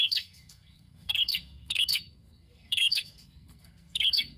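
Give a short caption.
A prenjak calling.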